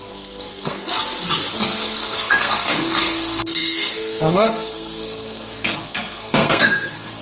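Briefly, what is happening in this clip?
Sliced onions frying in hot oil in a large metal pot, sizzling steadily.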